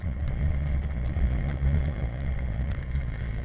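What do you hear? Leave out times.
Steady wind rushing over the microphone of a Piaggio X Evo 125 scooter riding at road speed in rain, with the scooter's engine and the hiss of tyres on the wet road underneath.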